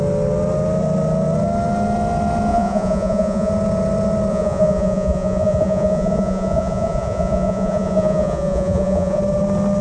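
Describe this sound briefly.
FPV racing quadcopter's brushless motors and propellers whining steadily in flight, recorded by the camera mounted on the drone, over a low rush of prop wash.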